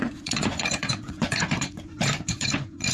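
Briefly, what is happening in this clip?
Irregular metal clicks, taps and scrapes of hands and water-pump pliers working the pipe fitting and isolation valve under a toilet cistern.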